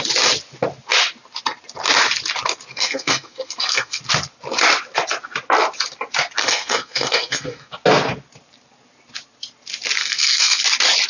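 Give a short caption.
Foil trading-card packs and their cardboard inner box being handled and opened.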